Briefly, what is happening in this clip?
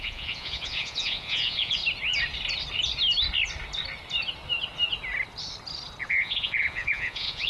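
Birds chirping and singing, many quick overlapping calls, over a faint low rumble.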